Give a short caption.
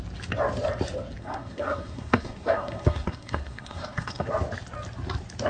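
26-day-old puppies chewing and tearing at raw meat on the bone, with irregular wet smacking and small clicks of teeth.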